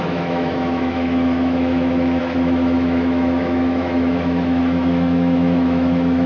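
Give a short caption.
Portable pulse-jet thermal fogging machine running, a loud steady drone whose pitch holds.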